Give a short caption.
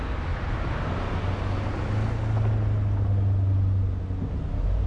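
A car driving at town speed: a steady low rumble of engine and road noise, with several swells as traffic passes.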